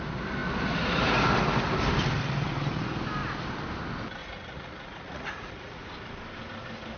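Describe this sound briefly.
Engine and road noise from riding in a songthaew pickup-truck taxi in traffic.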